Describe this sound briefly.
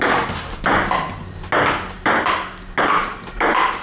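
Table tennis rally.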